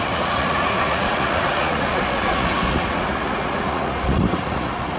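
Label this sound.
jet engine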